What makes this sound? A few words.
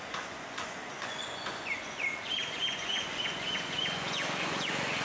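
bird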